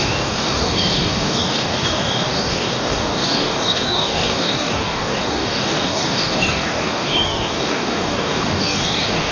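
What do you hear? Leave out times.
Outdoor ambience: a steady hiss of background noise with small birds making many short, high chirping calls throughout.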